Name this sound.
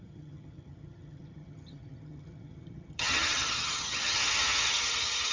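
electric drill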